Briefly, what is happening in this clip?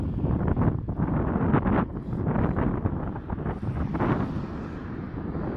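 Wind buffeting a phone's microphone while it moves along the street.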